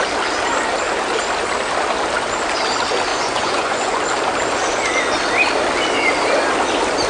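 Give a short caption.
Fast forest stream rushing over rocks, a steady even rush of water. Short, high chirping calls, likely small birds, come and go over it.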